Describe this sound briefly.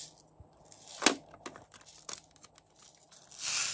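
Small plastic toy containers being handled: a run of sharp plastic clicks and snaps as cases are opened and closed, with a few longer rustling hisses as glitter and beads are shaken out onto the slime.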